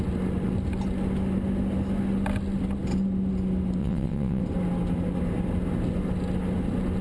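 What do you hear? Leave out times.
Kia Forte Koup SX's 2.4-litre four-cylinder engine pulling hard, heard from inside the cabin over road and tyre noise.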